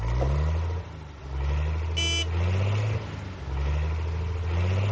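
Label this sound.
engine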